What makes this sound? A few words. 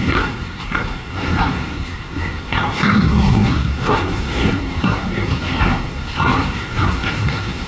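cat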